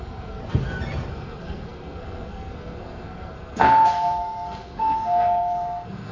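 MTR M-train's door chime, a falling two-note ding-dong sounded twice, as the train's doors open on arrival at a station. Before it, the train's low running rumble dies away with a single thump about half a second in as it stops.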